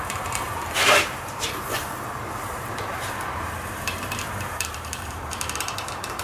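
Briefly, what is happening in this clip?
Handling noise: foam pieces and a hot-wire foam cutter being moved and rubbed.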